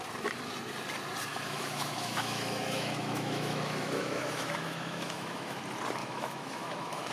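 A motor vehicle engine running steadily as it passes, growing louder in the middle and fading again, with a few faint clicks over it.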